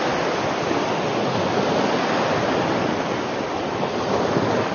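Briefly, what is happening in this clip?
Rough storm surf breaking and washing ashore in cyclone winds, with strong wind buffeting the microphone.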